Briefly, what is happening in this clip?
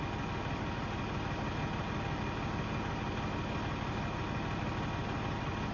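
Semi-truck diesel engine idling steadily, with an even low throb.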